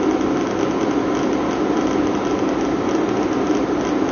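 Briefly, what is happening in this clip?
Saucepan of water heating on an induction cooktop at just under 80 °C, short of the boil: a steady rumble and hiss of bubbles forming and collapsing on the pan's base, over a faint steady hum.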